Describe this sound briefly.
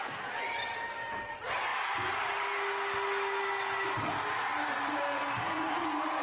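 Basketball game sounds in a gymnasium: a ball dribbling and bouncing on the hardwood under steady crowd noise and chatter, with a couple of abrupt cuts in the sound.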